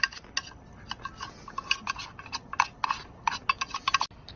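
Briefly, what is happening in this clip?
A calico cat eating wet canned food from a plastic bowl, with wet, clicky chewing, while a plastic spoon stirs and scrapes food in the bowls.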